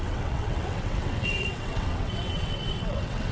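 Street ambience of road traffic, with a heavy low rumble of wind on the microphone and a couple of short high tones about halfway through.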